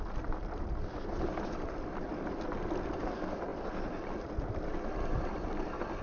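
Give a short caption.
Super73 electric bike riding over a bumpy dry dirt trail: steady tyre noise on the packed dirt with a low rumble, and the bike knocking and rattling now and then over the bumps.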